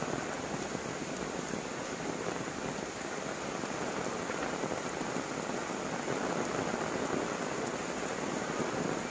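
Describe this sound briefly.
Heavy tropical rain falling steadily on leaves, a tiled roof and an umbrella overhead: an even, continuous hiss.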